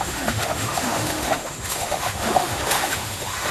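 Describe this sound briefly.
Shallow muddy water sloshing and splashing as people wade and grope by hand in the mud.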